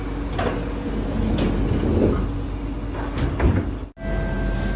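MRT train's sliding passenger doors closing, a few clunks and knocks over a steady rumble. About four seconds in the sound cuts off abruptly and a steady hum with a thin tone follows.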